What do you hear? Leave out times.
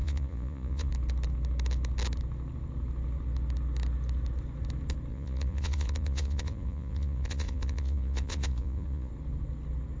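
Outdoor night ambience, heavily amplified.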